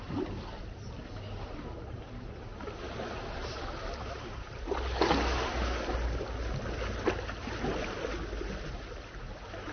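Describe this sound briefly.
Small sea waves washing onto a pebbly shore, the wash swelling and falling back several times, with wind buffeting the microphone now and then.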